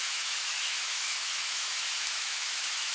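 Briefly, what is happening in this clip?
Steady rain in a rainforest: an even hiss with scattered sharp drip ticks, and faint high chirps in the background.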